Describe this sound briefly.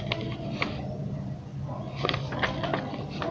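Paper rustling and snapping as a handmade pop-up card with a honeycomb-paper flower is opened and folded shut by hand.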